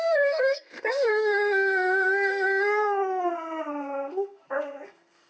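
Siberian husky howling in three calls. The first is short and higher. The second is long and held, slowly sinking in pitch with a slight rise at its end. The third is brief, near the end.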